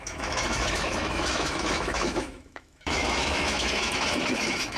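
Steel engine crane rolled on its casters across a rough concrete driveway, in two pushes of about two and a half seconds each. The first push builds up gradually and the second starts abruptly.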